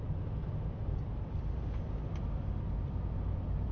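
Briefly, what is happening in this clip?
Heavy truck's diesel engine running at a steady cruise with road noise, a continuous low rumble that holds even throughout.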